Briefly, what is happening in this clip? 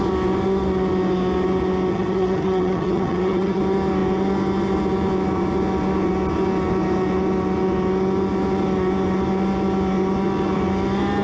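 Ski-Doo snowmobile engine running steadily under load while climbing a snow slope. Its pitch holds nearly constant.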